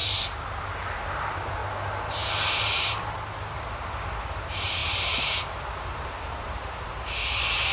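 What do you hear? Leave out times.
Barn owl giving four hoarse hissing calls.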